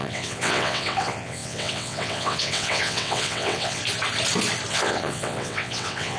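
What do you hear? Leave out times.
Water poured from a plastic dipper over a small dog standing in a bucket, splashing and running off into the water below in irregular gushes several times.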